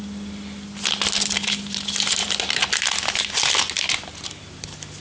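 Foil wrapper of a Pokémon TCG Primal Clash booster pack crinkling and tearing as it is opened by hand. The crackling starts about a second in, runs densely for about three seconds, then a few last crinkles.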